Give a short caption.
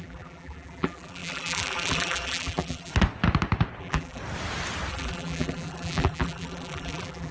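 Aerial fireworks shells bursting one after another.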